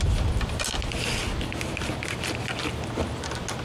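A wiping stick with a tow worm and a ball of wet tow being pushed and worked down a muzzleloading flintlock rifle's bore to scrub out black-powder fouling: a dull knock at the start, then an irregular run of sharp clicks and short scrapes, loudest about a second in.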